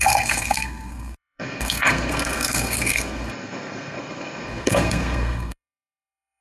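Water poured into a stainless steel mixer-grinder jar, heard in short separate snatches, with a couple of sharp clicks of the metal jar being handled.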